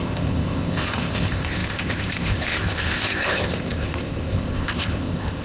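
A steady low background rumble, with scattered light crackles of a paper takeout bag being handled.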